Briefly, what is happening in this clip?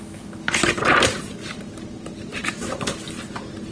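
Pages of a picture book being handled and turned.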